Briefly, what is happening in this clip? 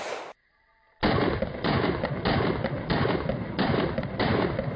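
CZ Shadow 2 9mm pistol fired rapidly.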